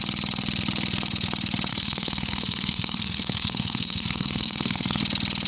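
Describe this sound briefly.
1946 Maytag 72D twin-cylinder two-stroke engine running steadily just after being kick-started, held at an even speed by its governor.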